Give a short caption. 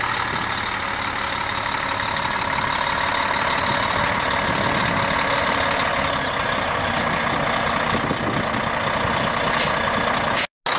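2004 Volvo VNL semi truck's diesel engine idling steadily, heard close to the open engine bay.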